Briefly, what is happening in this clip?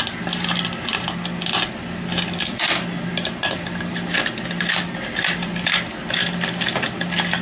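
Light metallic clicks and clinks of small hard-drive parts as the platter and its spindle clamp are worked loose by hand.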